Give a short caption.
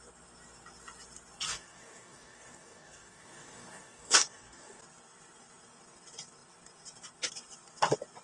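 Objects being handled on a tabletop.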